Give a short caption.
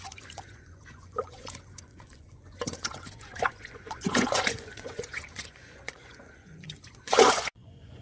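Muddy water splashing and trickling in several short bursts, from fish thrashing in the trap's flooded pit and bare feet wading through wet mud.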